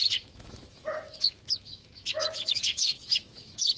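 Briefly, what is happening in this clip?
A flock of Eurasian tree sparrows chirping.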